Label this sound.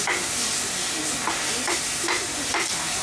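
chisel and mallet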